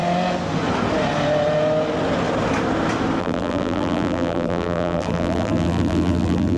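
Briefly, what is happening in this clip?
Rally car engines revving and accelerating past one after another, pitch climbing and falling with the revs and gear changes.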